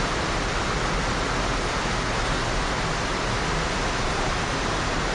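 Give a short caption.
Steady rushing rumble of an Amtrak Superliner passenger car running at speed, heard from inside the car: wheels rolling on the rails with constant road noise.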